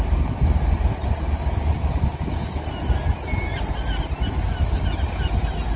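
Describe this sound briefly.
A train at a station platform, giving a steady low rumble.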